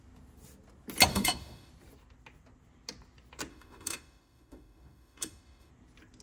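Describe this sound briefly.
Metal wrench and hose fitting clinking and knocking as the oil cooler line is loosened and pulled off by hand: scattered light clicks.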